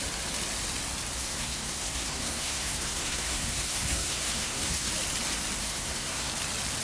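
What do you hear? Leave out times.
Water jets of a floor fountain splashing down onto wet paving stones.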